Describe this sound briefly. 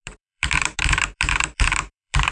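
Typing on a Newmen GM326 hotswap 75% mechanical keyboard with Jixian red switches, greased stabilizers and thick XDA PBT keycaps. Fast runs of key clacks come in several stretches, broken by brief silent gaps.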